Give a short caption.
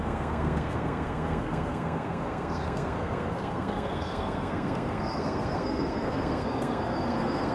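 Steady city road traffic running.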